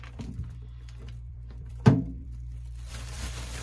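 Thin plastic bag crinkling as it is handled with raw chicken pieces inside, with one sharp knock about two seconds in.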